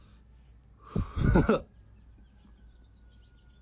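A man's short throat-clearing cough about a second in, with faint bird chirps in the background.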